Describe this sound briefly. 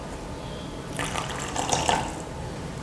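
Silicone spatula stirring crushed biscuit powder into milk in a glass bowl.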